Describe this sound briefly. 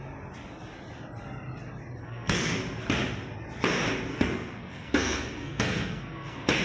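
Boxing gloves punching focus mitts: sharp smacks, each with a short room echo.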